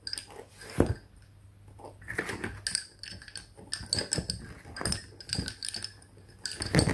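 Lace bobbins clacking against one another as the pairs are crossed and twisted, an irregular run of light knocks.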